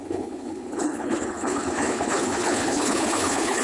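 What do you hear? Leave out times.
Thai railway GEK-class (GE UM12C) diesel-electric locomotive passing close by on its own, its diesel engine running with a low hum over rattling running gear and wheels on the rails.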